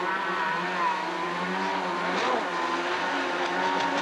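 Two-stroke stand-up jet ski engines running on the water, their whine rising and falling as the riders throttle through turns and across the chop.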